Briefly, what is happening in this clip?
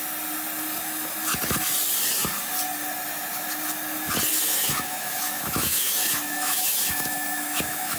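Portable hot-water carpet extractor running with its upholstery hand tool.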